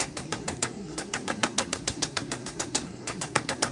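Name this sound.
knife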